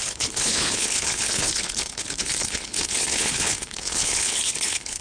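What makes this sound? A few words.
plastic bag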